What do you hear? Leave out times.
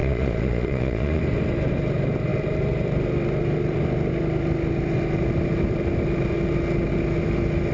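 Suzuki M800 V-twin motorcycle engine running steadily at cruising speed, heard from a camera mounted on the bike, with low wind rumble on the microphone.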